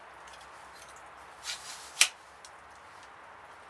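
Telescopic fiberglass window-cleaning pole being handled: a soft sliding rub, then one sharp click a little past two seconds in as a lever clamp on its sections snaps, with a few faint ticks after, over a steady outdoor hiss.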